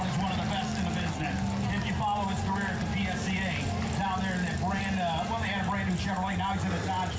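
Drag-racing pro stock V8 engines idling at the starting line, a loud steady low drone with a slight lope. A public-address announcer's voice runs over it.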